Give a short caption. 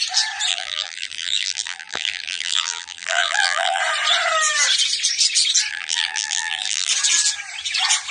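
A flock of budgerigars chattering and chirping without pause.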